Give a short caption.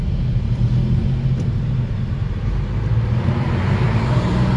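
Car engine and tyre rumble heard from inside the cabin while driving, a steady low drone with the engine note rising and falling as the car speeds up and slows.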